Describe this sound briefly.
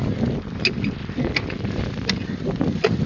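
A small hand hatchet chopping into hard, stony ground.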